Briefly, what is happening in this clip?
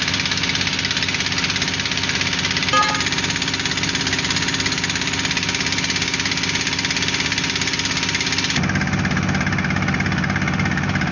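Engine powering a small water-well drilling rig and its mud pump, running steadily.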